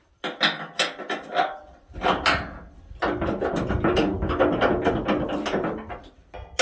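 Knocks and clatter of metal parts being worked into place on a tractor roll bar, with a longer stretch of scraping and rattling in the middle and sharp knocks near the end.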